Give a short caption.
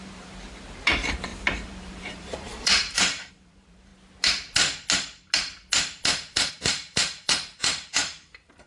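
Angle grinder cutting into steel rivets on a cleaver handle.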